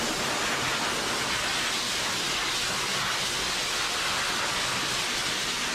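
Small hose-type dog dryer running, blowing air through its nozzle into a wet dog's coat: a steady rushing hiss.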